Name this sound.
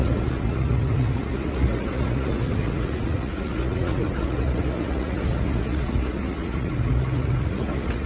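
wind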